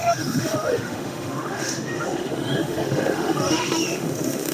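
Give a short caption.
Road traffic and vehicle noise from a ride along a busy city street, with snatches of voices over it.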